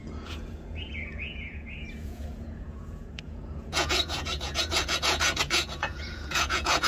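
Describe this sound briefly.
Hand file scraping along the edge of a small steel blade clamped in a bench vise, in quick back-and-forth strokes.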